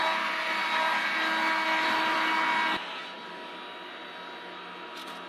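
A small electric motor running with a rushing blower noise and a steady multi-toned whine. About three seconds in it becomes much quieter, then cuts off abruptly.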